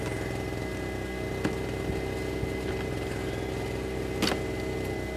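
Steady motor drone with several constant tones, like an engine idling, running throughout. Over it, a light click about one and a half seconds in and a sharper click and rustle near the end as a hose fitting is worked onto the water heater's plumbing.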